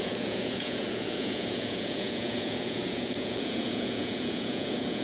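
Steady rush of water pouring over a dam's spillway, an even noise with no let-up, with two faint clicks, one about half a second in and one a little past halfway.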